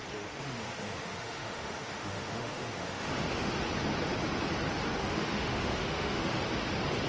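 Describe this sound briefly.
Muddy floodwater from an overflowing river rushing past buildings: a steady, dense rushing noise.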